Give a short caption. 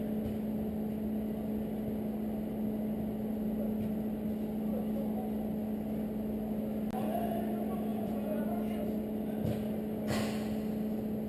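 A steady machine hum with a constant low tone.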